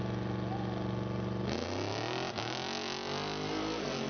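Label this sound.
race truck engine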